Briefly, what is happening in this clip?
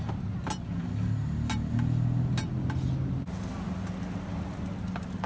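Metal spatula scraping and clacking against a large iron griddle as noodles are stir-fried.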